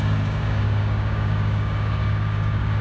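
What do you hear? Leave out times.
Ferry boat's engine running steadily underway.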